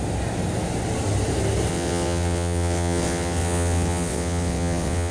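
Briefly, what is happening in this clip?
Street traffic: a steady hum of passing vehicles.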